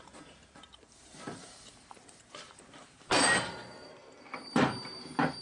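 Heavy hammer striking a Harley-Davidson flywheel assembly on a truing stand: one hard blow about three and a half seconds in, then another hard blow and two lighter knocks near the end, the steel flywheels ringing with a high tone after the blows. The blows shift the flywheels to true the crankshaft.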